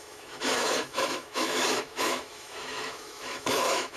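Rubbing and scraping handling noise: a plug-in power meter, its cord and a glass bottle lamp being moved and slid on a wooden desktop, in several short scrapes.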